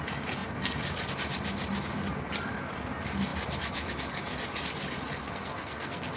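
Hands in disposable plastic gloves rolling pork and beef mince into meatballs: a steady rubbing of glove and meat between the palms, with a fine crackle from the gloves.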